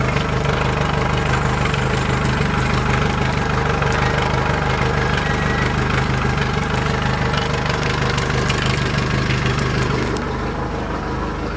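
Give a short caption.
Yamaha 115 hp outboard motor idling steadily.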